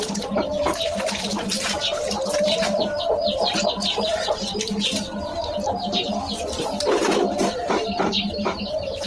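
Wet squishing, squelching and slapping of hands working raw duck intestines over a metal basin, loudest about halfway through, with birds chirping in the background.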